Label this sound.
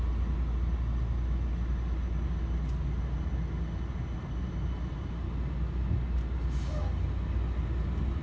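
car interior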